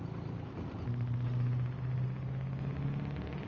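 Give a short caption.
Diesel pickup truck engines at full throttle pulling a weighted sled.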